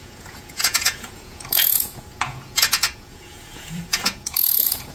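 Socket ratchet clicking in about five short bursts, a wrench turning the flat-six engine's crankshaft to check cam timing.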